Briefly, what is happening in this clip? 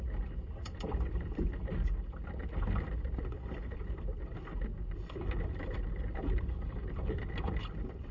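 Small motorboat rocking on choppy water: waves slapping the hull over a low, fluctuating wind rumble.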